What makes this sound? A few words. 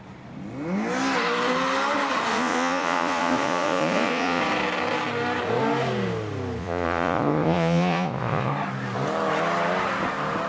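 car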